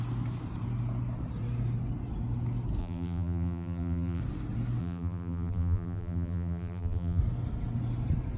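A steady low motor hum with a rumble underneath it.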